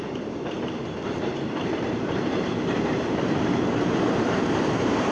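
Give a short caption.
Subway work train, led by a diesel work locomotive, passing on elevated track.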